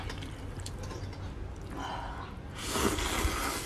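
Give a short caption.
A person slurping spicy fried noodles.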